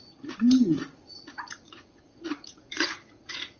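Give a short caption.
Close-miked chewing of a mouthful of rice, steamed tofu and raw vegetables.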